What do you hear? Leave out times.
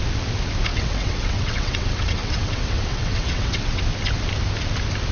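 European badgers feeding.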